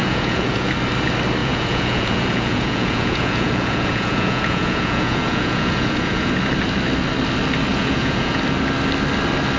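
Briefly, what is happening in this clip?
Ducati V4 motorcycle engine running at a steady road speed under heavy wind noise on the microphone.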